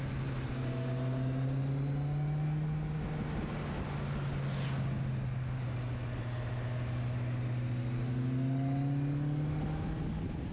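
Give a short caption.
Inline-four motorcycle engine heard from on board at a relaxed cruise, its note rising and falling gently with the throttle.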